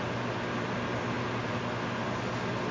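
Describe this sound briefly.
Steady hum and hiss of a running machine, fan-like.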